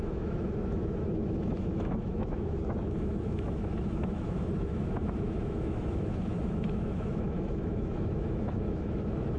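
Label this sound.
wind noise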